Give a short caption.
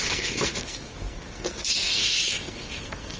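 Pages of a paper instruction booklet being turned by hand.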